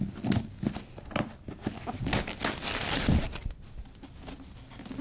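Cardboard box packaging being handled and pulled at: irregular rustles, scrapes and knocks, busiest around the middle.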